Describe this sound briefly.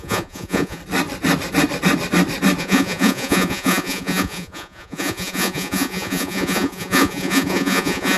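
Handsaw cutting through a 2x4 by hand in steady back-and-forth strokes, with two short pauses; it is cutting a slight taper on blocking so the piece wedges between rafters.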